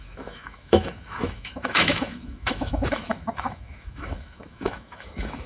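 Hens clucking, mixed with short knocks and clatter from handling a plastic tray and walking by the wire run. The loudest knock comes a little under two seconds in.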